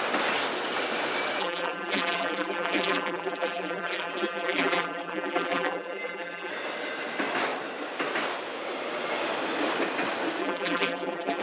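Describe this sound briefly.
Freight train of enclosed autorack cars rolling past, a steady rumble of steel wheels on rail broken by repeated clicks as the wheel sets cross rail joints. A faint high wheel squeal comes and goes.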